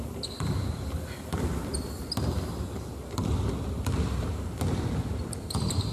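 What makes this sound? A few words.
basketball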